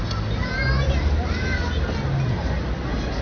Binuaral recording of the general atmosphere.
Den Haag, Netherlands